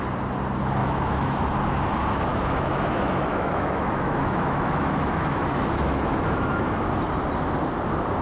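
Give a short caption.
Wind rushing over the camera microphone and tyre noise from a bicycle riding along a paved street, growing louder as the bike picks up speed.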